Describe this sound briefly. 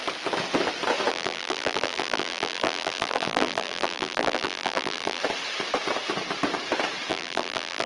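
Fireworks going off: a dense, continuous crackle of many small bangs and pops as rockets rise and burst overhead.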